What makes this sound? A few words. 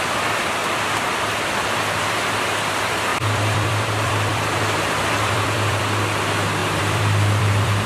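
running water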